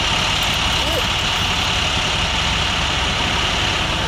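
Steady low rumble of an idling vehicle engine, with a thin steady high whine running through it.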